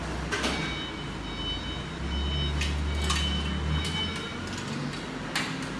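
Indoor store background: a low steady hum that swells for a couple of seconds mid-way, with a few sharp clicks scattered through and a faint high whine for a few seconds near the start and middle.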